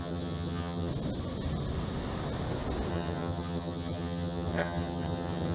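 Covered hopper cars of a long freight train rolling past: a steady rumble and hiss of steel wheels on the rails, with one brief sharp knock about five seconds in.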